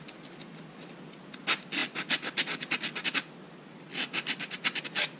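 Sandpaper on a sanding block rubbed in quick short strokes against a small plastic push pin, knocking its sharp corners down to a rounder profile. The scratching comes in two runs of rapid strokes, the first just under one and a half seconds in and the second about three and a half seconds in.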